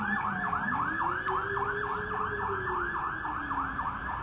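Emergency vehicle siren in fast yelp mode, sweeping up and down about four times a second. A second, slower wailing tone rises and falls underneath it.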